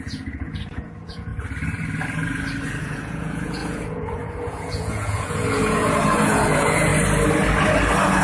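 A motor vehicle's engine running in the background, growing steadily louder in the second half, then cut off suddenly.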